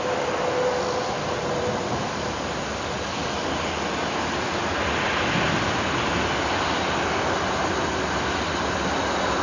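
Approaching diesel freight train, still distant: a steady rumble and rail noise that grows a little louder after about five seconds. A faint steady tone fades out about two seconds in.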